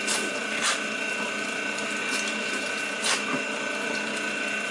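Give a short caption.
Heavy-duty 1.5-horsepower electric meat grinder running steadily with a constant hum as it grinds cooked meat scraps, with a handful of sharp clicks over the hum.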